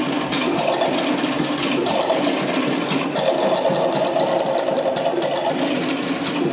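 Tahitian drum ensemble playing a fast, driving ʻōteʻa rhythm: wooden toere slit drums beaten in a rapid, unbroken clatter with pitched drum tones underneath.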